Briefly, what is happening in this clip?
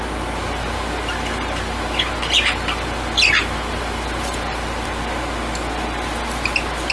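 Budgerigars giving a few short, scattered chirps.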